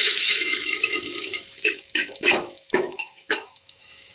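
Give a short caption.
Steel ladle stirring and scraping cumin seeds and asafoetida frying in oil in an aluminium pressure cooker.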